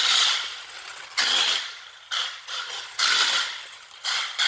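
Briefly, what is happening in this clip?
Electric RC burnout car driven in repeated short bursts on a slippery floor: tyres spinning and skidding with each surge of throttle, about five or six surges, over a thin high whine.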